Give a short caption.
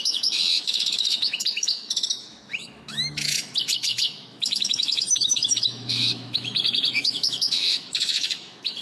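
European goldfinch singing.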